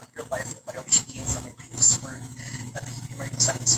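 A man speaking, heard over a video-call connection, with a steady low hum beneath.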